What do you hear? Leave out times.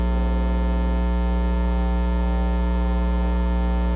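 Steady electrical mains hum with a stack of even overtones, strongest at the bottom, running through the recording.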